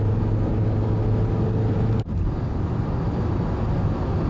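Inside a car cruising at motorway speed: steady road noise with a low hum. About one and a half seconds in there is a brief dropout, after which the hum is gone.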